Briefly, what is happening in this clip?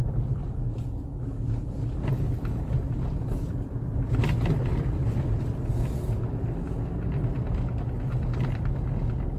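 Vehicle travelling along a rough road: a steady low rumble of engine and road noise, with several short jolts or knocks as it goes over bumps.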